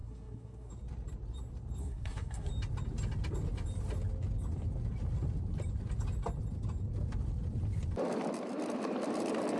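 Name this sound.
car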